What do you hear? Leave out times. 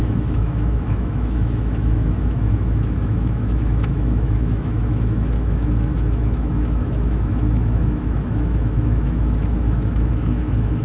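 Steady low mechanical rumble with a constant hum, like a running engine nearby.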